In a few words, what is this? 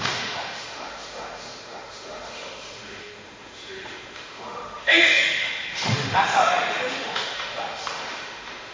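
karate thud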